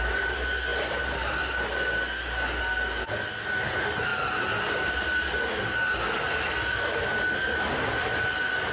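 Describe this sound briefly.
Cordless stick vacuum cleaner running steadily over a tile floor, its motor giving a constant high whine.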